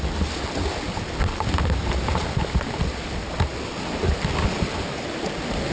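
Sea kayak being paddled: paddle strokes and water sloshing against the hull, with a few sharp knocks, the loudest about a second in.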